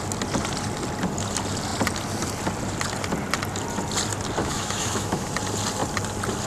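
Water lapping and splashing against a kayak's hull as it moves through calm sea, with scattered small clicks and splashes. Wind buffets the microphone.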